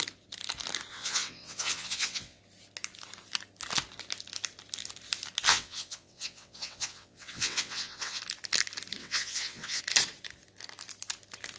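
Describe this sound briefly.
The metallised plastic wrapper of a Twix Xtra bar crinkles and crackles densely as it is handled and torn open, and the bars are pulled out.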